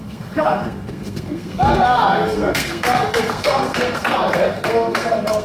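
Indistinct men's voices in a hall, with a quick run of sharp impacts from about halfway through.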